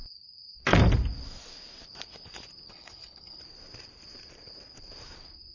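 A door slams shut about half a second in, followed by faint rustling and a few small clicks. A steady high chirring of crickets runs underneath.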